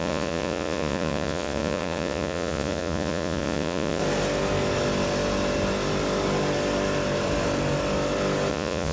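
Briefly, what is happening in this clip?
Small boat's engine running at a steady speed under a hiss of wind and water.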